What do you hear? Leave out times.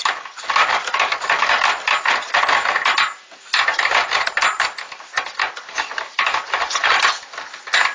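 Metal clinking and clattering of a drive shaft and its U-joint being handled and worked into the yoke by hand, many small knocks and clicks in quick succession with two brief pauses.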